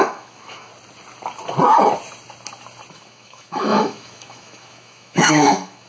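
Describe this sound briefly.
Black and tan coonhound with kennel cough, giving the goose-like honking cough typical of the illness.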